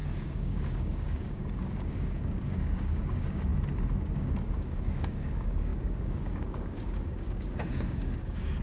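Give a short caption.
A car being driven, heard from inside the cabin: a steady low rumble of engine and tyres, with a few faint clicks.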